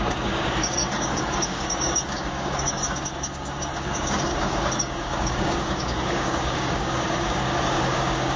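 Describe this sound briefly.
Engine of a Chevrolet vehicle running steadily on the move, heard from inside the cab as a continuous low drone with road noise and scattered light ticks.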